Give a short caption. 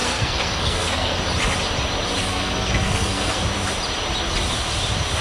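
Early-morning village ambience.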